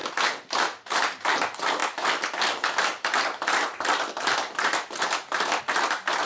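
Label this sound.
applause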